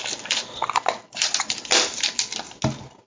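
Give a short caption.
Small clear plastic bags of toy building pieces crinkling and rustling in irregular clusters as they are handled and pulled open, with a few short clicks and quieter gaps between.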